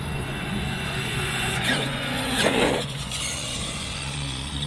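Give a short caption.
Electric RC trucks driving on a track, their motors whining up and down in pitch as they speed up and slow.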